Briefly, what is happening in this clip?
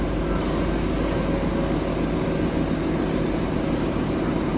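Canal tour boat's engine running at steady cruising speed, heard from on board as a constant low drone with steady tones.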